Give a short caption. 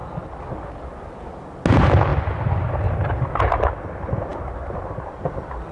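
Aerial firework shells bursting.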